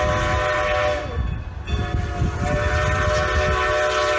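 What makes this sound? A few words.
steam whistle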